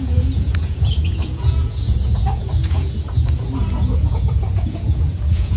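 Steady low rumble with faint, short, scattered animal calls and a few light clicks and rustles of dry leaves.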